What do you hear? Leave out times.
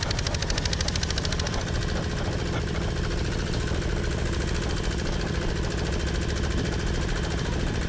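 Tractor engine running steadily while pulling a passenger trailer over a rough dirt track, heard from the trailer.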